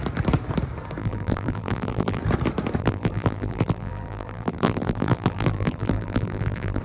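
Aerial fireworks bursting in a dense barrage: rapid overlapping cracks and bangs over a continuous low rumble.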